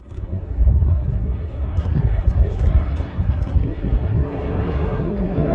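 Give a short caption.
Sukhoi Superjet 100's twin PowerJet SaM146 turbofan engines heard in flight.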